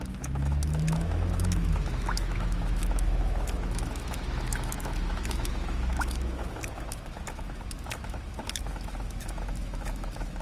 M. Valančiaus g., Kaunas, Lithuania - Melting ice dripping
Melting ice dripping from a windowsill of a semi-abandoned industrial building. Recorded with ZOOM H5.